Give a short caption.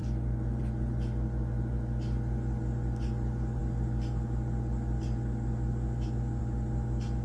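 Kitchen range hood fan switched on.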